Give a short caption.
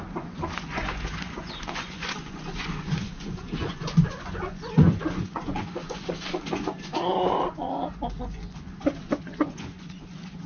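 Domestic hens clucking and calling while feeding.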